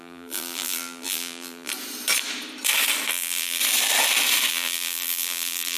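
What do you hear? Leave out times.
Stick-electrode arc welding with a 140-amp inverter welder.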